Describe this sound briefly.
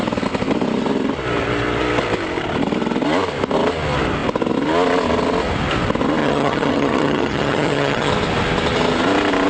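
2001 Honda CR250's two-stroke single-cylinder engine, fitted with a Steahly 10 oz flywheel weight, being ridden hard, its revs rising and falling again and again.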